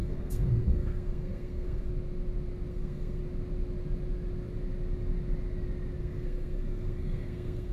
Tze-Chiang Limited Express, to Tainan station
North District, Tainan City, Taiwan, 3 September 2014